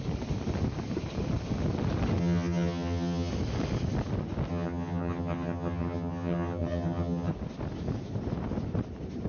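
Steam-hauled train hauled by Bulleid Pacific 34092 City of Wells running along the line, heard from an open carriage window: steady wheel and rail noise with many knocks, and wind buffeting the microphone. The high hiss of the wind drops away about four seconds in.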